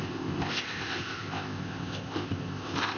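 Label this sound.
dirt bike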